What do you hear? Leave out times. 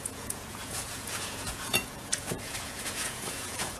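Paper towel being patted and rubbed over a raw whole chicken on a plate.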